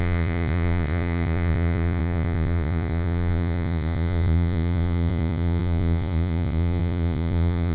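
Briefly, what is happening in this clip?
Case IH 7120 combine heard from inside its cab while harvesting corn: a steady low drone of the engine and threshing machinery.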